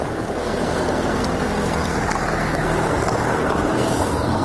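A car driving past close by: engine and tyre noise that builds up and is loudest as it passes, about three to four seconds in.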